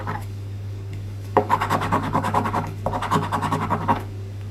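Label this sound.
scratchcard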